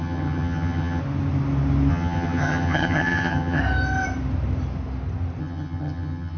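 A rooster crows once, from about two and a half seconds in for roughly two seconds, over the low steady rumble of a passing motor vehicle's engine that swells and then fades.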